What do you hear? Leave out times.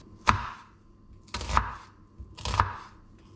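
Chef's knife chopping an onion on a wooden cutting board: sharp single strikes of the blade on the board in short runs of a few strokes with pauses between.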